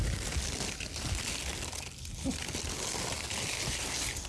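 Courgette plant leaves and stems rustling and crinkling faintly as they brush past, with a few light clicks.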